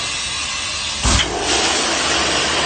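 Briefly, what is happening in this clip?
Automatic inline bottle filling machine and conveyor running with a steady mechanical noise, its mechanisms clacking.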